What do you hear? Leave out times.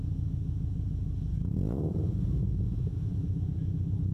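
Toyota 86's 2.0-litre flat-four, breathing through unequal-length headers and a catless aftermarket exhaust, idling steadily.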